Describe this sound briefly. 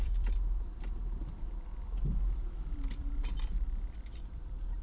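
Steady low rumble of a car's engine and tyres heard from inside the cabin while driving slowly, with scattered short clicks and rattles.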